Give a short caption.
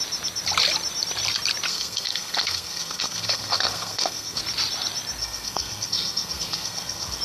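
Steady, high, rapidly pulsing insect trill like a cricket's.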